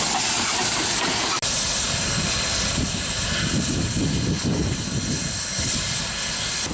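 NZR WW class steam tank locomotive No. 644 hissing steam as it moves slowly through the station, over a low rumble from the engine and track.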